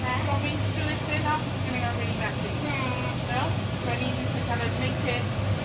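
Kitchen extractor fan running with a steady low hum, with indistinct voices over it.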